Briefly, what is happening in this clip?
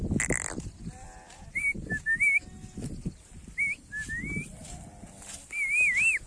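Sheep bleating several times from a flock, with high, wavering whistled notes in short phrases over them. Low rumbling bursts of noise come and go throughout.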